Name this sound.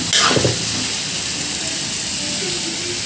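frying noodles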